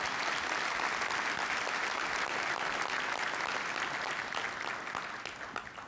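Audience applauding, with a few sharp single claps standing out about three a second; the applause fades out near the end.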